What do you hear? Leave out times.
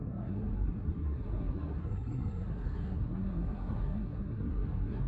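BMW S1000RR sport motorcycle under way, its engine running steadily under a thick rush of wind noise.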